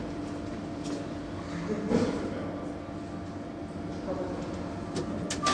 sparkasse, cash machine
Wed., 03.09.2008, 23:30
i discovered that there was no money left, so i've quickly decided to make a sound walk to the bankomat. here's where the walk ended.
Köln, 3 September 2008, 23:30